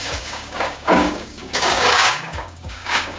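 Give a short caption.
Styrofoam packaging being handled and set down on a table.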